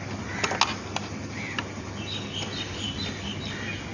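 A few light clicks as compressor wire terminals are pushed onto an inverter AC control board, over steady background noise with faint bird chirps in the middle.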